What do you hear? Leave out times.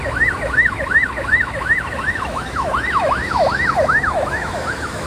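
Emergency vehicle siren on a fast yelp.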